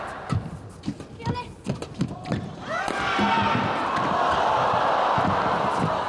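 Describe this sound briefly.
Badminton doubles rally in a large arena.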